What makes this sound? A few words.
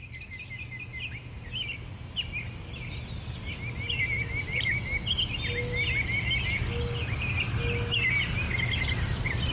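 birds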